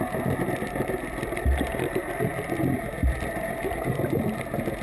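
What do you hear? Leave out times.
Muffled underwater noise from a submerged action camera.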